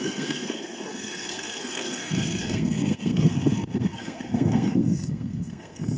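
Electric RC rock crawler's motor and gears whirring as it climbs a rocky slope, coming in uneven bursts from about two seconds in, over a steady hiss.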